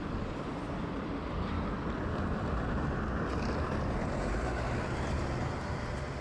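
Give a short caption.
Street traffic: car engines running and passing.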